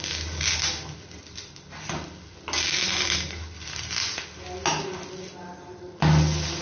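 Steel and wooden spatulas scraping and knocking against a nonstick kadai as a sweet rice appam is worked loose and turned over. About two-thirds of the way in, a sudden steady sizzle starts as the uncooked batter side lands in the hot ghee and oil.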